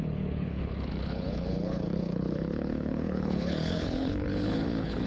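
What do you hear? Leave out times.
The four-stroke single-cylinder engine of a 2020 Beta 350 Race Edition dirt bike, heard from the rider's helmet camera, under throttle on a motocross track. Its pitch rises and falls repeatedly as the rider rolls the throttle on and off and shifts through the turns and straights.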